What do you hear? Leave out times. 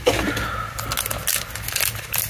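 Foil booster pack wrapper crinkling and crackling as it is handled in the hands.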